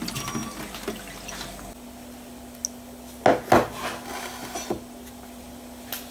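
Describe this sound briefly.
Tap water running onto cooked udon noodles in a mesh strainer over a bowl in a steel kitchen sink.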